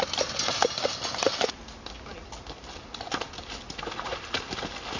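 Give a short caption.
Hooves of Belgian draft horses clip-clopping at a walk on a paved towpath, as the pair pulls a towed canal barge.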